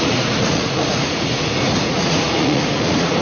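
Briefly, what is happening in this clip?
EF65 electric locomotive and a long train of container flat wagons passing through a station.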